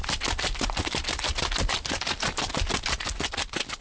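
Footsteps crunching on a gravel mountain path in a rapid, even run of about eight to nine steps a second.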